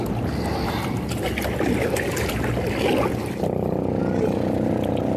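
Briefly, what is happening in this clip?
An engine running steadily at an even pitch.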